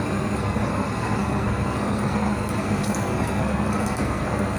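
Besan-coated potato tikiya deep-frying in a kadhai of hot oil, a steady sizzle over a low hum. A wire skimmer gives a few light clicks against the pan about three to four seconds in.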